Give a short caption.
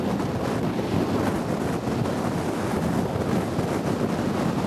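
Steady rushing of a multi-tiered waterfall pouring into a river pool, mixed with wind noise on the microphone.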